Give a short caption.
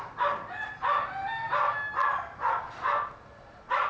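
A dog barking outdoors.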